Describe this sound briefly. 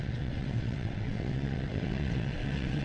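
Passenger train pulling away from a stop and gathering speed, heard from inside a coach: a rolling rumble that grows steadily louder.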